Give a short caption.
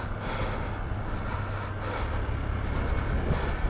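Hero Xpulse motorcycle riding off-road, its engine running under a steady low rumble of wind on the microphone, with a few brief knocks.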